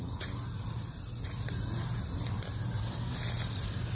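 A steady low rumble with a few faint, soft taps.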